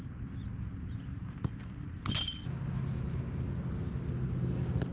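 Steady low rumble of a motor vehicle engine, growing stronger a little before halfway through. Sharp knocks of a football being struck come about one and a half seconds in and again near the end, with a brief rattle just after two seconds.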